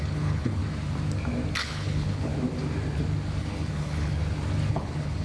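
A steady, loud low rumble with no speech, and one brief hiss about one and a half seconds in.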